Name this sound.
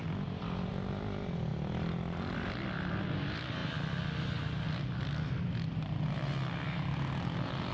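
ATV engine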